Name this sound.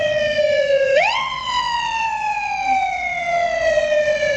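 siren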